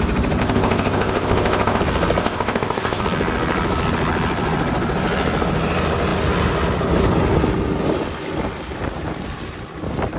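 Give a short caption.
Small two-blade helicopter lifting off a helipad and climbing away.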